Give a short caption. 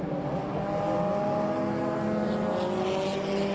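Several small race-car engines running hard on a dirt oval, their pitches rising and falling as the cars lap.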